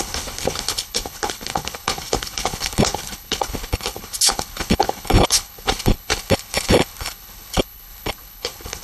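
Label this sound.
footsteps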